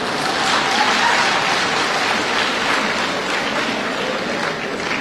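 A crowd applauding, with dense clapping that eases off slowly toward the end.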